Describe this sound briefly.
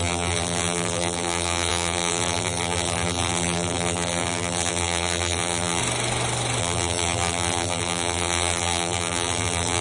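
Steady hiss with a constant low hum and no distinct events: the noise floor of a silent 8 mm film transfer.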